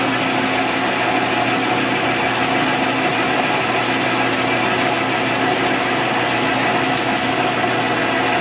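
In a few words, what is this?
lathe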